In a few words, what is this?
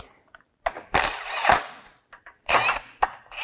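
power tool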